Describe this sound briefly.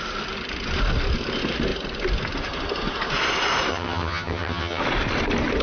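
Mountain bike ridden on a loose dirt trail: tyres rolling and the bike rattling over bumps, in uneven surges with frequent sharp knocks.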